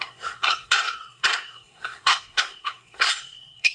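Metal path-light top being screwed onto its stem: about ten short squeaks and scrapes from the threads, one after another with each turn. The metal shade rings briefly after some of them, most clearly in a ringing tone near the end.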